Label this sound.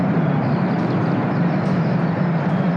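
jet engine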